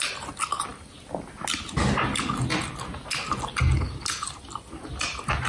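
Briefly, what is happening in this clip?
Close-up mouth sounds of a man chewing and biting pork off the bone: irregular wet smacks and short clicks, in uneven bursts.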